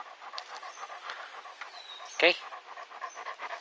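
A dog panting steadily right at the microphone, breathing fast through its open mouth.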